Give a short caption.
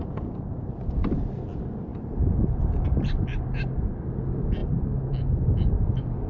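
A hooked catfish croaking now and then as it is handled, a sound likened to laughing, over steady wind on the microphone and a low, steady engine hum.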